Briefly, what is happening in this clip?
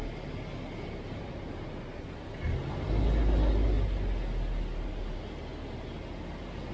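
Steady engine and propeller noise of a 1957 Piper Tri-Pacer light plane heard inside the cabin on a bumpy final approach.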